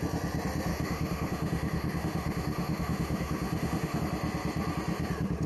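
Kawasaki Ninja 650's parallel-twin engine idling steadily, an even rapid low pulse.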